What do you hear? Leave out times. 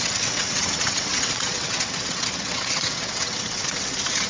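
Märklin H0 model trains running on stamped-steel M-track.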